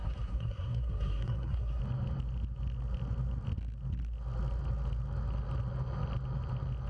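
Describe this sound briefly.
Steady low rumble of wind buffeting a bike-mounted camera's microphone at racing speed, with road bikes' tyre noise on asphalt.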